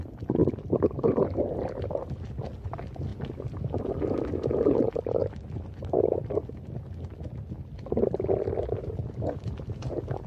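Stomach noises: a steady low rumble with louder churning sounds that come and go every second or two.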